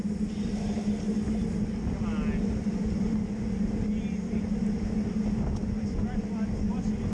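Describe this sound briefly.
Steady wind and road rush on the microphone of a camera riding in a pack of road-racing bicycles, a constant loud noise with a low hum.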